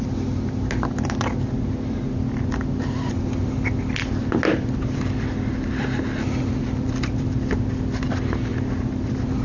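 A few small sharp clicks, the loudest pair about four and a half seconds in, from a metal needle holder and suture being handled during hand suturing. A steady low hum runs underneath.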